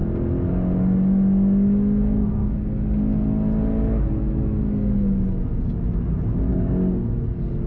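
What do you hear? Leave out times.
VW Golf 7.5 GTI TCR's turbocharged 2.0-litre four-cylinder engine heard from inside the car, revving up hard under acceleration and dropping back as it lifts off for corners.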